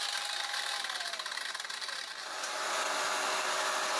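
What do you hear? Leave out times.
Vertical band saw running and cutting small pieces of sheet metal.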